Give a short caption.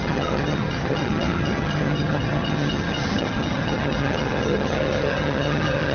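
Chicago and North Western bilevel passenger train rolling slowly past, a steady low drone with a fast, even high ticking.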